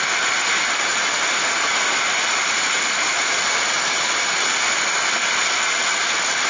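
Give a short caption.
Kärcher K2 Compact electric pressure washer spraying a jet of water onto a rough textured wall.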